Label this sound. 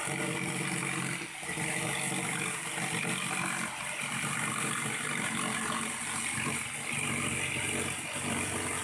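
jigsaw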